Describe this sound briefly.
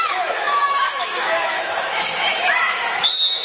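Echoing gym sound of a girls' basketball game: a basketball bouncing on the hardwood under a steady wash of crowd voices.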